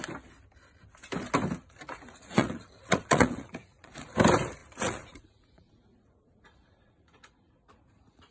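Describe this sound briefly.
Stacked plastic produce crates being handled.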